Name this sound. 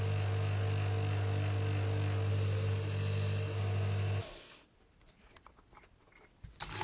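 pump motor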